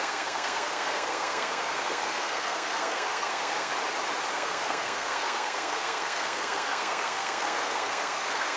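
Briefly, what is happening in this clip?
Waterfall.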